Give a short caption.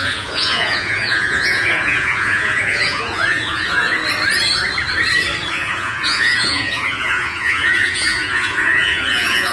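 Several caged white-rumped shamas (murai batu) singing at once in a dense, overlapping chorus of rapid whistles, chirps and trills that never lets up.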